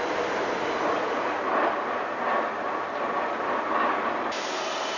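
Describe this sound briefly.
Heavy vehicle and mobile crane engines running in a yard.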